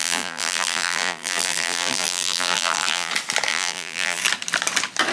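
A blind bag crinkling as it is torn open and rummaged by hand: a run of irregular crackles.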